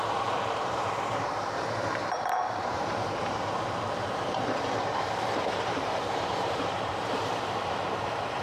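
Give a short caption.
Steady cooking hiss from the masala in an aluminium pressure cooker on the stove, with light clinks and knocks as soaked black-eyed peas are tipped in and stirred with a wooden spoon.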